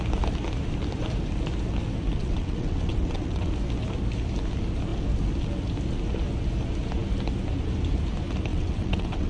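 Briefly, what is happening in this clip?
Steady rain falling on a street: an even patter of drops with many small ticks.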